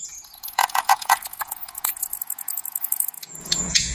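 Car jack being wound down with its hand crank: a fast run of sharp metallic clicks, about eight a second, from about a second in until near the end. A bird chirps once at the start.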